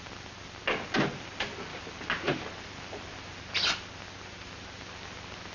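A handful of light knocks and clicks, then a short, higher-pitched scrape or squeak about three and a half seconds in, over the steady hiss and hum of an old film soundtrack.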